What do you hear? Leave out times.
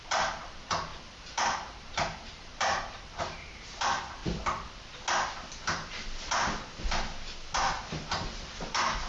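Escapement of a purely mechanical LEGO Technic clock ticking steadily, an even run of sharp plastic clicks.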